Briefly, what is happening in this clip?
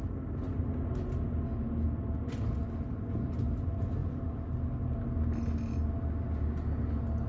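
A bus running along the road, heard from inside on the upper deck. There is a steady low engine and road rumble, with occasional light rattles from the body.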